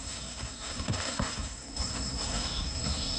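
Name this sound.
bamboo pole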